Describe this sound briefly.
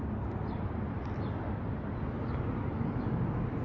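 City street traffic noise: a steady rumble of passing cars.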